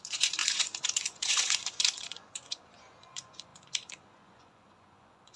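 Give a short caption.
Crinkly plastic wrapping and a bubble-wrap bag crinkling and rustling in the hands as a small parcel is unwrapped.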